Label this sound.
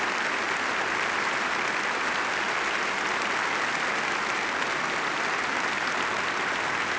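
audience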